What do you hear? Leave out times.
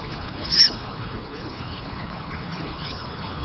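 A bird giving a few short, high-pitched calls.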